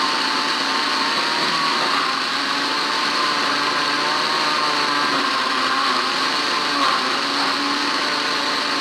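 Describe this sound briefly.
Mondial electric blender running steadily, its motor blending papaya chunks with gelatin and condensed milk into a thick mix. A motor whine wavers slightly in pitch as the load shifts.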